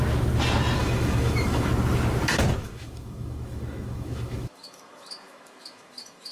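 A low steady rumble ends with a door being shut with one sharp, loud bang about two and a half seconds in. After it come faint crickets chirping in short repeated chirps, then silence.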